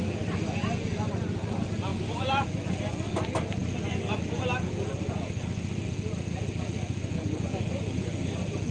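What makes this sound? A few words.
engine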